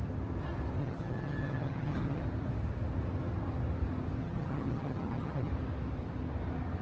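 Steady low rumble of engines with a constant hum running through it and no clear rise or fall.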